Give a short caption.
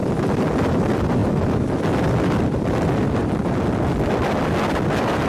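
Steady, loud rush of strong wind on the microphone, mixed with the rumble of a vehicle driving on the highway near a tornado.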